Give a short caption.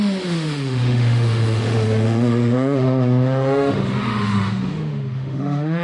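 Rally car engines at full throttle on a gravel stage.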